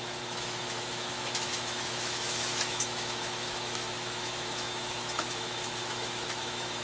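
Skutt Prodigy electric pottery wheel running at a steady speed with a constant motor hum, a few faint clicks over it.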